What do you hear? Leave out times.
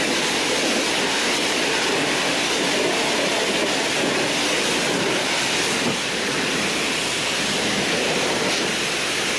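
Pressure washer lance spraying a high-pressure jet of water onto a tractor's bodywork and tyres: a steady, loud hiss and splatter that shifts as the jet moves over the panels.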